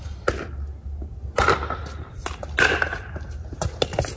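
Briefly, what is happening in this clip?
Pickleball rally.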